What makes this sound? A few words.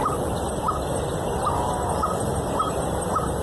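bird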